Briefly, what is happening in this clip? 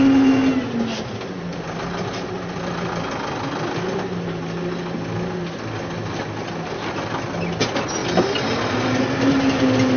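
Tractor engine running while pulling a tine stubble cultivator.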